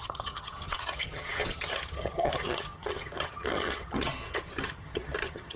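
Close-up crunching and cracking of a frozen candied sugar shell on cherry tomatoes as it is bitten and chewed: many sharp, irregular glassy cracks.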